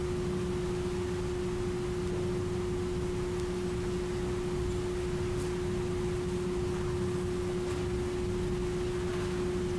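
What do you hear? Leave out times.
A steady single-pitched hum over a low room rumble.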